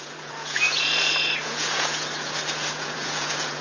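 A bird calls once about a second in: a short note, then a longer held one. Underneath is a steady outdoor hiss.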